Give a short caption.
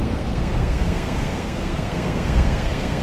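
Tropical-storm wind and heavy rain.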